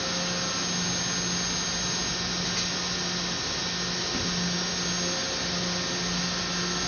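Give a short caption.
DMG Mori NTX 1000 mill-turn CNC lathe machining a bar held between chuck and tailstock under flood coolant: a steady hiss of coolant spray over a constant low machine hum.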